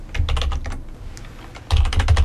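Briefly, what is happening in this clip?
Typing on a computer keyboard in several short bursts of keystrokes with pauses between, as a terminal server is stopped with Ctrl+C and restarted from the command line.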